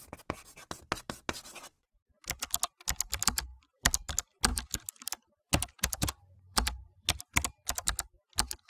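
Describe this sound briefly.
Computer keyboard typing: fast runs of keystrokes.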